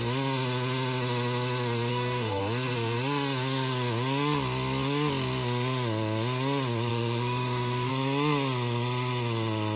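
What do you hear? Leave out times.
Husqvarna two-stroke gas chainsaw running at high revs while cutting through an ash log. Its engine note dips briefly and recovers again and again as the chain bites.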